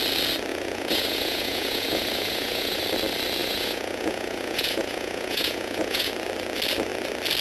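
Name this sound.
toy gear train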